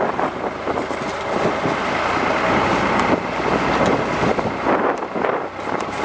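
Wind buffeting the microphone on a small fishing boat under way, over the steady rumble of the boat's engine and water rushing past the hull.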